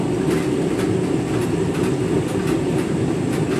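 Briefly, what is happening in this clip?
Candy Grand'O Vita 7 kg front-loading washing machine tumbling a half load in its deep rinse: a steady rumble of the turning drum with water sloshing through the wet laundry, and frequent light irregular clicks.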